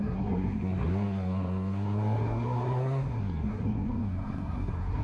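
Motorcycle engine under way, its pitch rising about half a second in, holding, then falling away about three seconds in, over a steady rushing noise.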